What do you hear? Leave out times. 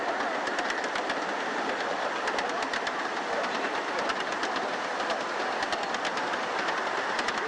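Miniature ride-on railway car rolling along the track: a steady rumble of wheels on rail with scattered sharp clicks as the wheels pass over rail joints.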